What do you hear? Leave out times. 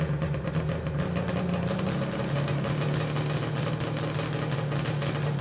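Arctic Cat big-bore two-stroke snowmobile engine running at a fast idle just after a cold start at about 20 below zero.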